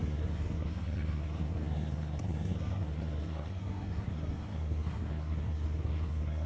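Steady low rumble of a moving road vehicle heard from inside it: engine and road noise.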